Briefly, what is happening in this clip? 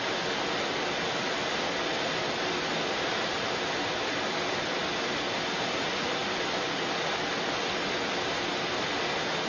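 Steady, even background hiss with no change and no other sounds.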